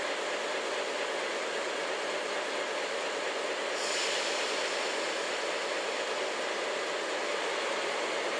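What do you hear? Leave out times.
DE10 diesel-hydraulic locomotive's V12 diesel engine growling loudly under throttle as it pulls away.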